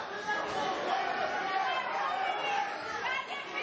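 Crowd of ringside spectators chattering and calling out at once, many voices overlapping, during a boxing bout in a large hall.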